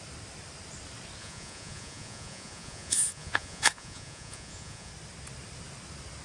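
Steady rushing of a flowing stream. A little past the middle, a brief high scrape and two sharp clicks cut through it.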